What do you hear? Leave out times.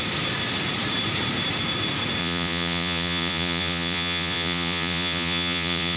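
Paper machine running at speed in a paper mill: a loud, steady mechanical noise with several high, steady whining tones over a dense hiss.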